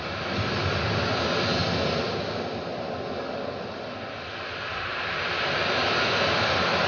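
A recorded soundscape on the performance soundtrack: a steady rushing roar without a tune, swelling about half a second in, easing off in the middle, and swelling again near the end.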